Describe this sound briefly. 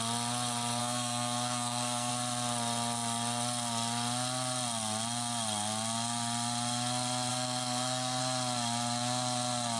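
Stihl MS381 two-stroke chainsaw running at full throttle while ripping a large log lengthwise, its engine speed sagging now and then as the bar loads up in the cut.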